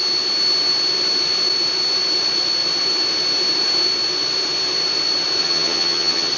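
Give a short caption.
Schübeler electric ducted fans running during a ground test of newly fitted Castle ESCs: a loud, steady high whine over rushing air.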